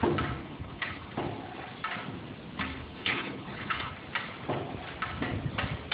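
10 HP IHC Mogul single-cylinder stationary engine running slowly: a clatter of clicks and knocks, about two a second, over a low rumble.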